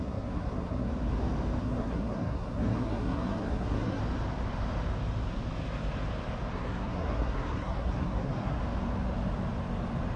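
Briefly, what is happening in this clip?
Road traffic: a steady rumble of vehicle engines running, with low engine hums that shift in pitch as vehicles move.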